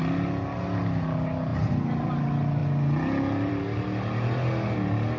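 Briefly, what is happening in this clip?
Off-road buggy's engine revving hard under heavy load, its pitch rising and falling again and again as it claws up a steep dirt hill climb.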